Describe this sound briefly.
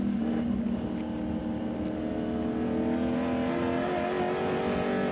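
Race car's engine heard from inside the cockpit, rising in pitch under throttle along a straightaway and dropping sharply as the driver lifts for the turn.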